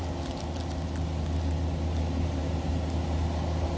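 A steady low mechanical hum with several steady low tones in it, without a break.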